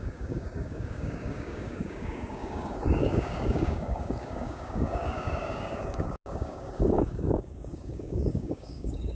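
Outdoor traffic noise: an SUV driving by on the road, with wind buffeting the phone's microphone. There are a few louder knocks partway through and a brief total break in the audio about two-thirds of the way in.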